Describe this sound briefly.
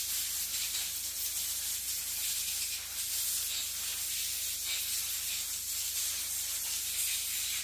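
Compressed-air blow gun from a shop compressor hissing in three blasts, blowing dirt off a part.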